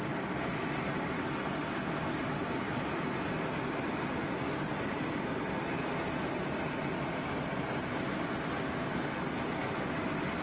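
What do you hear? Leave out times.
Steady, unchanging engine noise of an aircraft in flight, heard from inside the cabin.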